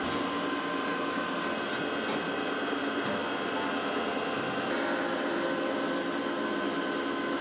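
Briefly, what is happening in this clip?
Hydraulic compression-moulding press running, a steady hum of several fixed pitches from its pump and motor.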